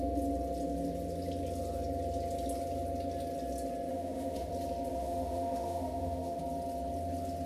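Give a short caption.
Dense drone of many sine-wave oscillators clustered around the pitches D-flat, F, G-flat, A-flat, B-flat and C, held as one steady low chord.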